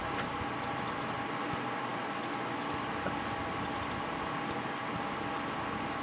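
Computer mouse buttons of a 1995 Microsoft PS/2 mouse clicked in quick pairs, double-clicks, several times over a few seconds. A steady low hum with a few fixed tones runs underneath.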